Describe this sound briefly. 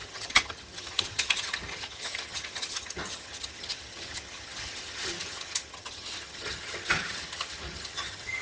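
Origami paper being folded and creased by hand: irregular rustling and crinkling, broken by many short, sharp scrapes as folds are pressed flat.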